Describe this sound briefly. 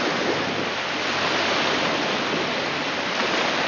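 Small waves lapping and washing onto a sandy shore, with a light breeze on the microphone.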